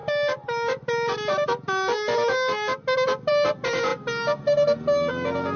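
Telolet horn on a Suzuki minivan playing a fast tune of short, stepped notes, about four or five a second, ending in a few longer held notes about five seconds in.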